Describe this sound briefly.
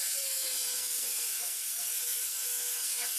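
Angle grinder grinding and polishing the steel blade of a meat chopper, its whine wavering in pitch as the pressure on the blade changes.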